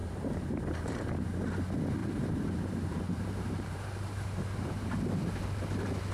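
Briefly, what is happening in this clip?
Chevrolet Silverado dually's Duramax 6.6 L LB7 V8 turbodiesel running under load as the truck pushes snow with a V-plow, with a hiss of snow pushed along by the blade.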